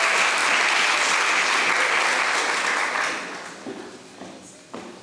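Audience applauding, the clapping dying away about three and a half seconds in, followed by a few knocks of footsteps on the stage.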